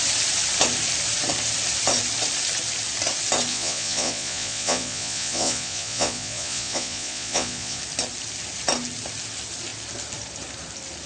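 Sliced onions sautéing in hot oil in a kadai: a steady sizzle that slowly fades, with a metal spoon knocking against the pan a little more often than once a second as they are stirred.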